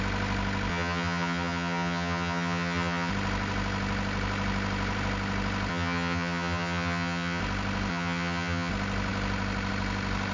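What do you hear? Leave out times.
Engine of a soil-probe drilling rig running steadily at a constant speed, with a steady high whine over it.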